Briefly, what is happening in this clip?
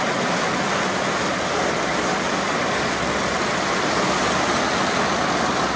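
Automatic car wash equipment running.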